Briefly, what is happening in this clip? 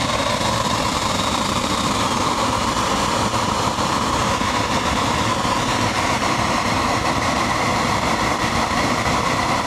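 Homemade electric jet engine running: a brushless electric motor spins a centrifugal compressor feeding a kerosene-burning combustion chamber. It makes a loud, steady rushing roar with faint high whining tones in it.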